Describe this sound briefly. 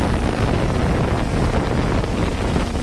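3DR Solo quadcopter's motors and propellers running steadily, heard through the onboard camera's microphone as a constant hum under heavy wind noise.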